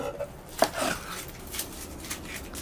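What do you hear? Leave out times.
Large kitchen knife cutting a raw whole chicken into pieces on a wooden board: scattered knocks as the blade chops through the joints onto the wood.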